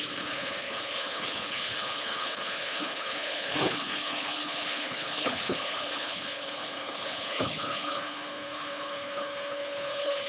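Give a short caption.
Hydraulic CNC exhaust-pipe bending machine running, a steady mechanical hum with constant tones.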